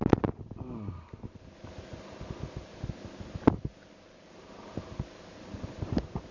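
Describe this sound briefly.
Irregular low knocks and bumps of handling on a fishing boat as a small fish is landed and unhooked, over a faint steady hum.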